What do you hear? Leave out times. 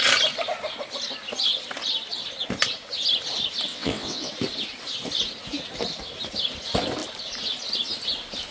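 Small birds chirping throughout.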